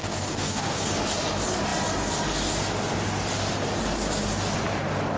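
Chalkboard duster rubbing chalk off a chalkboard in repeated back-and-forth wiping strokes.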